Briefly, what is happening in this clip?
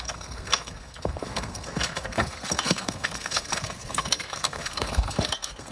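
Horse-drawn logging cart and harness on the move: chains and metal hardware rattling and clinking, with many irregular knocks, as over a rocky trail.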